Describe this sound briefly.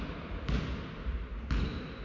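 A basketball dribbled on a gym floor.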